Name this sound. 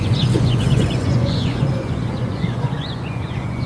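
sparrow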